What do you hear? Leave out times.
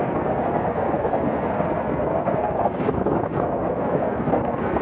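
Steady wind buffeting the microphone of a small motorboat under way at about 6 knots, mixed with the rush of water along the hull.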